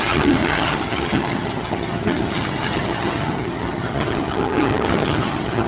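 Freight train of covered hopper cars rolling past, with steady wheel-on-rail noise.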